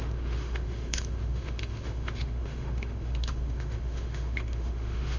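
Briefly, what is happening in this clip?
Close-miked chewing of a McDonald's burger.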